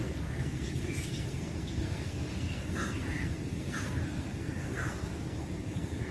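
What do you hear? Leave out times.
Outdoor ambience.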